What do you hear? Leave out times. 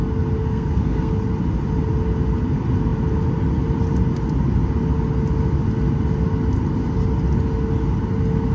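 Cabin noise inside a Boeing 737 on final approach.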